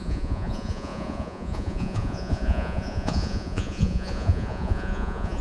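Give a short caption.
Badminton play in a large wooden-floored sports hall: sharp racket hits on shuttlecocks, short squeaks of court shoes on the floor, and distant players' voices, all echoing in the hall.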